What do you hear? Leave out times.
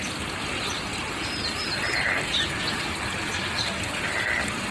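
Wild animals calling at a pond.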